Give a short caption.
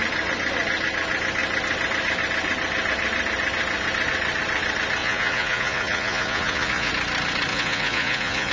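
Band sawmill running steadily as its blade saws a large log, a constant machine drone with a high whine over it.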